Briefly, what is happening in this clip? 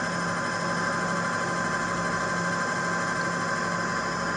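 Small lathe running at full speed, a steady motor whine.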